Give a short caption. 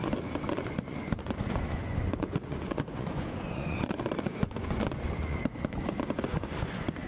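Aerial fireworks going off in a dense barrage of rapid bangs and crackles.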